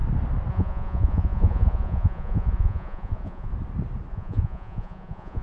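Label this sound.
air suspension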